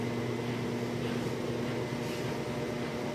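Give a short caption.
Web-handling test stand running, a steady mechanical hum with a low drone as its rollers and nip rollers carry a running web of light material.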